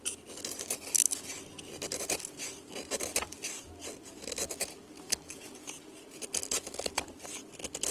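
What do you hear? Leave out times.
Knife blade shaving thin curls off a piece of firewood to make feather sticks: a quick, irregular series of short scraping strokes through the wood.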